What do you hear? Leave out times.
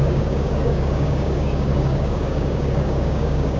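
Passenger boat under way, its engine giving a steady low drone.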